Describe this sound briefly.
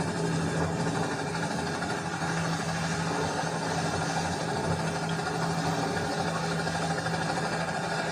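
Light turbine helicopter's engine and rotor running steadily as it lifts off the ground into a low hover, a constant low hum. It is played back through a television's speaker.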